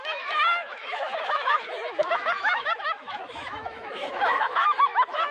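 A group of people laughing and calling out over one another, with snickering laughter mixed into the chatter.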